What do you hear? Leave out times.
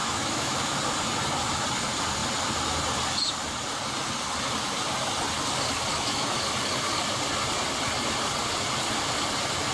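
Steady rushing background noise.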